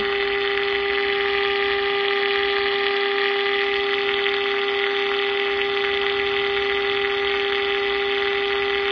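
Hoffman Solar BP-709XS transistor radio's speaker playing a steady 400 Hz test tone with its overtones over background hiss. This is the audio from a 455 kHz IF signal modulated at 400 Hz passing through the radio during IF alignment.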